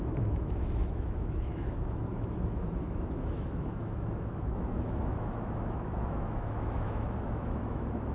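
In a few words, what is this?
ambient rumble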